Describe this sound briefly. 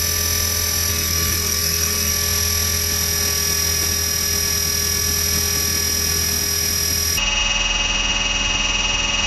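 Blade 450 RC helicopter's electric motor and drivetrain whining steadily under the rotor drone, heard from a camera mounted on the helicopter, as several unchanging tones at once.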